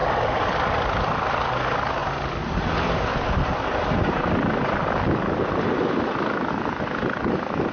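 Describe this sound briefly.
Police helicopter flying overhead, its rotor and turbine heard as a steady hum.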